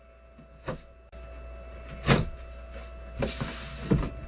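Cardboard box being cut open with a box cutter: a few sharp knocks of the cardboard being handled, the loudest a little over two seconds in, and a short rustling scrape of the blade through the packing tape.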